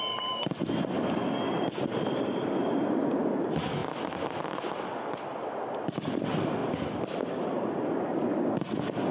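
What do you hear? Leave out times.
Fireworks display.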